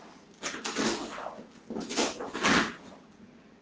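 A karateka in a cotton uniform moving through blocks and punches of a basic series: three short rushing noises, about one, two and nearly three seconds in, as he turns and strikes.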